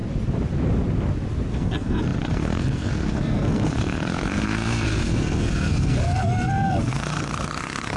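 Wind buffeting the microphone over a distant dirt bike engine revving up and down.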